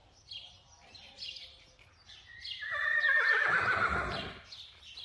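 A horse whinnies once, loudly: one long call of about two seconds that starts high and falls in pitch, beginning about halfway in. Birds chirp in the background.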